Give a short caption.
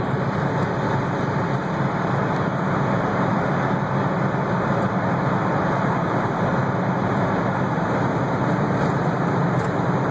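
Steady road noise of a car driving through a highway tunnel.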